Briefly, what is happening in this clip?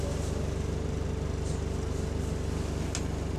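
Bus engine running steadily, heard from inside the passenger saloon, with a steady whine over a low drone from a bus fitted with a hydraulic cooling fan.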